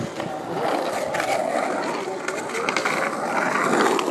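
Skateboard wheels rolling over the concrete of a skate bowl, the rolling noise swelling and easing as the board carves through the transitions, with a few sharp clicks from the board.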